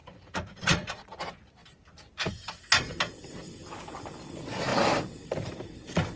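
Portable butane camp stove's ignition knob clicking twice, about half a second in and more loudly about two and a half seconds in, as the burner is lit under a pot of water, followed by a faint steady hiss. A brief rustle comes about four and a half seconds in.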